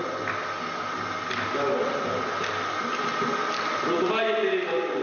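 Qawwali ensemble: a man's voice over a steady harmonium drone, with faint hand claps about once a second.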